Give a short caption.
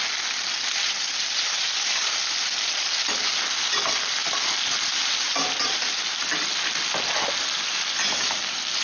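Bacon and pan sausage sizzling steadily in a stainless steel skillet.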